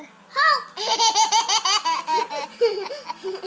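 A baby laughing at being tickled on the feet: a loud squeal a little before half a second in, then a fast run of short, high-pitched laughs, about five a second.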